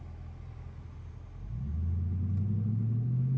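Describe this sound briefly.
Straight-piped 5.7-litre HEMI V8 of a 2021 Dodge Durango R/T, heard from inside the cabin: a steady low idle.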